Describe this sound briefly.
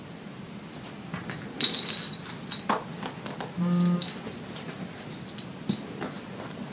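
Two dogs play fighting.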